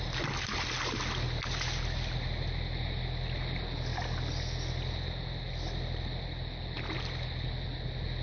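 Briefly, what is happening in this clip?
A small mountain creek flowing with a steady low rumble.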